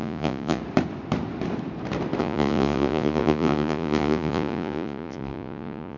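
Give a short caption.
Aerial fireworks display: a dense barrage of shell bursts, with sharp bangs and continuous crackling.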